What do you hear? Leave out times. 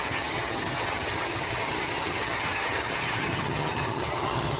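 EMD WDP4B diesel locomotive passing at speed.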